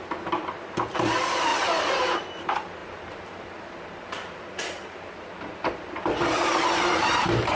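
Cordless drill-driver whirring in two short runs as it drives screws back into a vacuum cleaner's plastic housing, its pitch sliding as the screw takes up; light clicks and knocks of handling between the runs.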